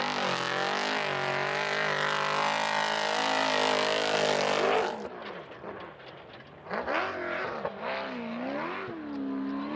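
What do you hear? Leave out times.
Off-road race vehicles, a Trophy Truck and a Class 1 buggy, with their engines revving hard through dirt turns.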